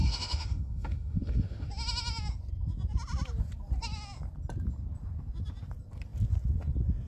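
Goats bleating: several short, quavering bleats in quick succession, then one more after a pause of a few seconds.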